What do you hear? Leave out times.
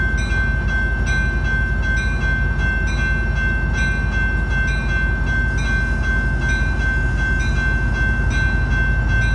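A train running by.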